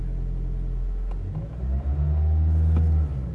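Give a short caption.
Toyota Corolla Hybrid's petrol engine idling fast at about 1,300 rpm while cold, heard from inside the cabin.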